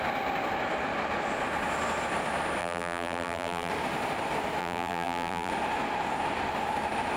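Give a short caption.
Vagonmash 81-series metro train running through a tunnel, heard from inside the car: a steady loud rumble of wheels on rail with a motor whine that climbs slowly in pitch as the train gathers speed.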